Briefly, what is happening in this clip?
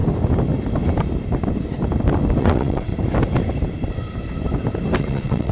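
Passenger coach wheels running on the rails, a steady rumble with wind and sharp clicks over rail joints and points.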